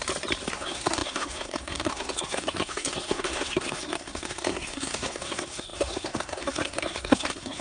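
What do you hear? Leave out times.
A crowd of ducklings peeping in short rising calls while their bills and feet scrabble and peck at feed on the floor of a tub, a dense, unbroken stream of small taps and clicks.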